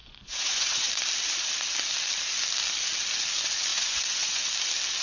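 Meat sizzling over a campfire: a loud, even sizzle with scattered sharp pops that starts suddenly about half a second in and cuts off just before the end.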